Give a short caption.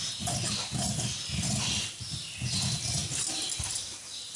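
Scissors snipping through cotton fabric while hands drag and rustle the cloth, trimming away the excess fabric from behind a neckline facing. The sound is a series of short rubbing swells mixed with sharp snips.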